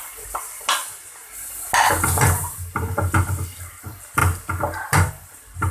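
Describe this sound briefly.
Wooden spoon scraping and knocking against an aluminium saucepan as diced onion is pushed off a plate into melted butter and oil and stirred. The knocks are irregular.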